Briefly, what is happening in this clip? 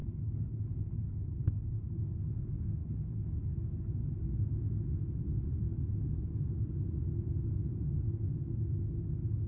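Steady low rumble inside the cabin of a Boeing 777-200ER on approach: engine and airflow noise heard from a window seat behind the wing, with a faint hum over it.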